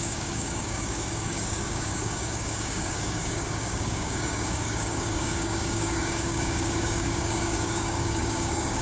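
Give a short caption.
Claas Lexion combine harvester running at work, a steady engine and threshing drone.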